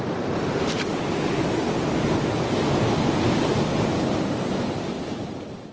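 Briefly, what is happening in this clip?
Ocean surf breaking against a rocky shore.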